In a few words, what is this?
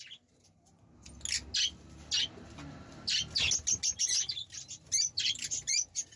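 lovebird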